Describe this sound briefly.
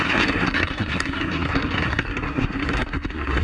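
Quad bike (ATV) engine running steadily on board while it drives a rough dirt trail, with frequent short knocks and jolts from the uneven ground.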